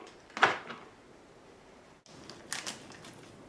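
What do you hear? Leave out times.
Light clicks and taps of the plastic transmission case of an XR-10 rock crawler being handled.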